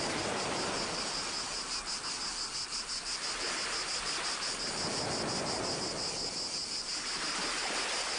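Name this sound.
waves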